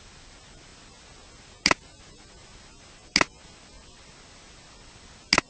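Computer mouse clicks: three sharp clicks about a second and a half to two seconds apart, each with a quick, softer second tick right after it.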